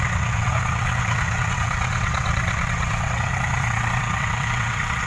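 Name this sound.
tractor engine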